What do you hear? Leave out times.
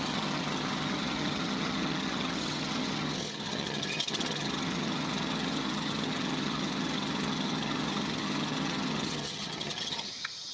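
MTD walk-behind lawn mower's small four-stroke engine running at a steady speed.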